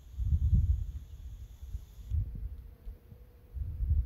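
Wind buffeting the microphone in faint, irregular low rumbling gusts, strongest in the first second and rising again near the end.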